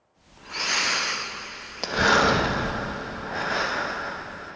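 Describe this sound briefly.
A person breathing hard.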